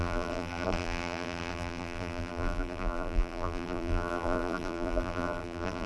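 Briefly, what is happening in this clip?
Outrigger fishing boat's engine running steadily at low speed, with wind buffeting the microphone and a few light knocks.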